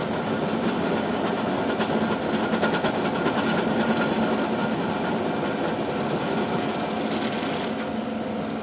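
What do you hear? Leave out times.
Baumalight 1P24 PTO-driven stump grinder cutting into a hard ash stump, with the John Deere 2038R's diesel engine running steadily under load beneath the grinding.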